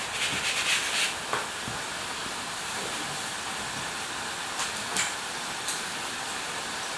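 Curd-cheese dough rings frying in hot oil: a steady sizzling hiss. There is a short clatter of light ticks about half a second in and a few single clicks later.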